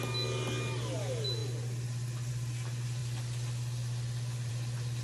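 Electric vertical juicer's motor running with a steady low hum while it is still juicing.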